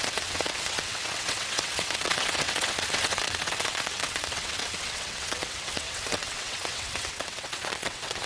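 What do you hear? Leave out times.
Heavy rain falling steadily on forest foliage, a dense, even patter of countless drops.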